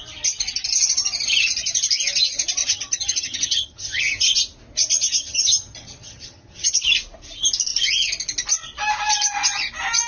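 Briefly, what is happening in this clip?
Caged lovebirds and parakeets chattering, with a constant run of rapid, high-pitched squawks and chirps.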